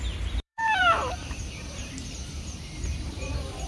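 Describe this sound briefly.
Kitten meowing.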